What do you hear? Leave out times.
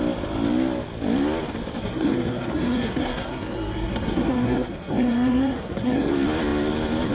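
Dirt bike engine ridden up close, revving up and down over and over as it works along a rocky off-road trail.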